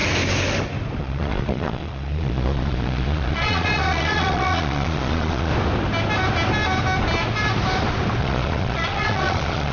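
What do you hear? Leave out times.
Mountain minibus engines and road noise running steadily.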